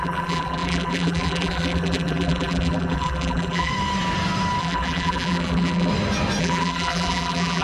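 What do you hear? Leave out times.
A string of covered hopper cars rolling slowly past on the rails, wheels clattering and grinding, with steady high-pitched tones over the noise.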